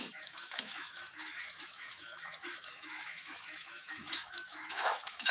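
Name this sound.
spoon and pot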